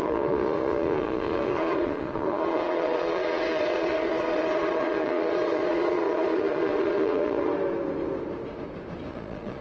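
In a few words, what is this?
steam locomotive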